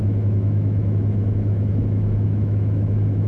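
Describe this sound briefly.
Pickup truck driving, heard from inside the cab: a steady, unbroken low drone of engine and road noise.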